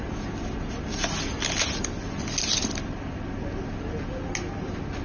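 Hands rustling baking paper while handling dough slices: two short bursts of crisp rustling, then a single light click near the end.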